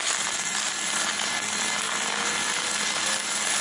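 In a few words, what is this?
welding arc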